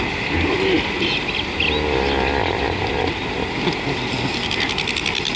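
Bush ambience with scattered short bird chirps and warbles, and, about a second before the end, a fast run of sharp clicks at about ten a second.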